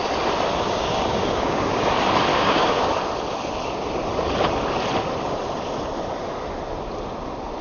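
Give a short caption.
Sea surf washing over a shallow coral reef flat, the rush swelling and easing with each wave, with wind buffeting the microphone.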